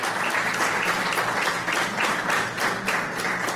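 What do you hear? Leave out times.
Audience applauding.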